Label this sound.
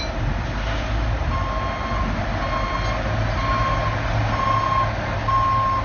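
backup alarm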